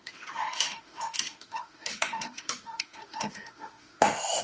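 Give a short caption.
Metal wire whisk stirring a thin milk-and-plantain porridge in a saucepan, its wires tapping and scraping against the pan in a quick, uneven ticking.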